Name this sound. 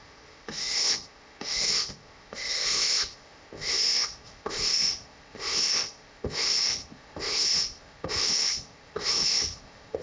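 card scraper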